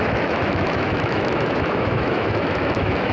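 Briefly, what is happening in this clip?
Floodwater rushing steadily along a flooded street, an even rushing noise with a low, uneven rumble underneath.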